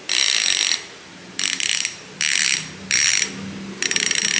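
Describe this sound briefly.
Six-pawl freehub of a Nautilus Click R Boost 148 mm rear hub clicking as the freehub body is spun by hand, in about ten short bursts. The clicks run close together into a dense, cricket-like buzz.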